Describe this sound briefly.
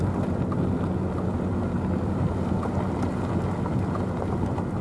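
Vehicle engine running, heard from inside the cab: a steady low hum with a few faint clicks.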